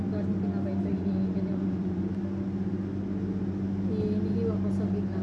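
A steady low hum from a running kitchen appliance or motor, constant throughout, with faint voices in the background.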